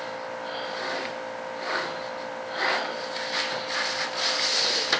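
A metal ruler being shifted and a pencil marking along it on a paper pattern sheet: several rustling scrapes from about two seconds in, densest in the second half, over a steady faint hum.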